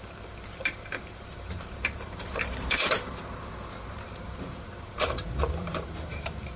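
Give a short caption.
Irregular clicks, knocks and scuffs as a Fidelity HF 43 record player is handled: the tonearm is set back on its rest and the 45 rpm single is lifted off the turntable.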